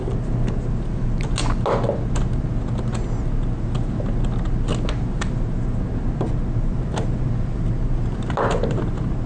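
Light metallic clicks and ticks as a hand screwdriver turns small screws out of the frame of a 1920s Monroe model K mechanical calculator, with two sharper clicks, about one and a half seconds in and near the end. A steady low hum runs underneath.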